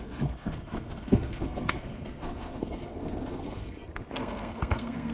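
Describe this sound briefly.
Merida One-Sixty mountain bikes rolling over a gravel trail, with tyre crunch and frame and chain rattles and knocks. In stretches the audio is slowed down and muffled by the slow-motion recording.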